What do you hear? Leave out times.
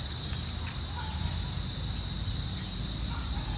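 Steady, high-pitched chorus of insects trilling without a break, over a low outdoor rumble.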